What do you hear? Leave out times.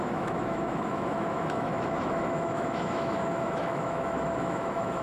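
An approaching train, a Trenitalia regional hauled by an E464 electric locomotive: a steady rumble with a faint held whine, slowly growing louder.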